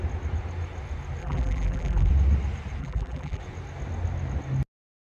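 Low, steady rumble of a freight train of hopper cars on the track, swelling a little midway, then cut off abruptly about four seconds in.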